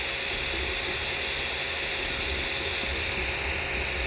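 A 3D printer running mid-print as it lays down the first layer: a steady fan whir and hiss with a faint low hum beneath.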